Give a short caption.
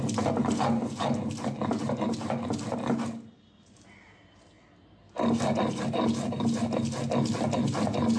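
Stone roller grinding garlic, onion and green chillies into a wet paste on a flat stone grinding slab (shil-nora): a rapid rasping scrape of stone on stone.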